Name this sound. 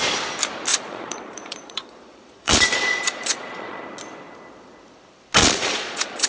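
rifle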